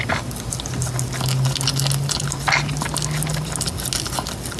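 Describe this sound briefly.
Maltese mother dog licking and nibbling a newborn puppy: faint, scattered wet licking and chewing clicks as she cleans it after birth.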